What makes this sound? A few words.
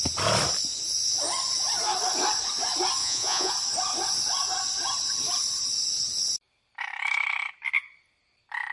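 frog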